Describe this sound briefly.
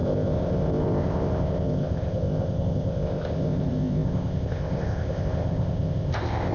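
Surf washing onto a sandy beach, with wind rumbling on the microphone.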